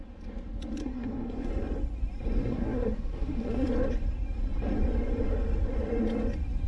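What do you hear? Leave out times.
Wind rushing over the camera microphone and tyre noise of a Trek Fuel EX 7 mountain bike riding a dirt jump line, swelling and easing in surges.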